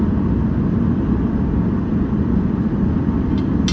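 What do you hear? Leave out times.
Hand hammer blows ringing on steel bar stock.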